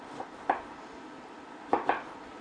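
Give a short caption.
Metal kitchen utensils clinking against pans and dishes.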